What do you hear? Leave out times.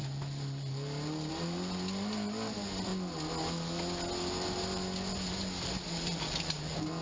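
Peugeot 205 GTI rally car's four-cylinder engine heard from inside the cabin.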